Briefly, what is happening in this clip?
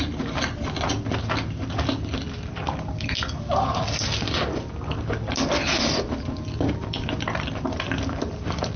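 Close-miked mouth sounds of biting into and chewing a large custard-filled cream puff coated in melted Nutella.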